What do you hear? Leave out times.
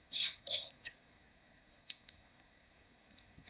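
Small plastic LEGO bricks and plates clicking as they are pressed together and handled, in irregular single clicks and short clusters.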